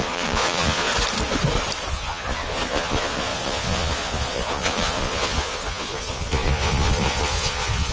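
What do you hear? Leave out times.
Pool water splashing and churning as swimmers kick and thrash, with surges of heavier splashing and low gusts of wind buffeting the microphone.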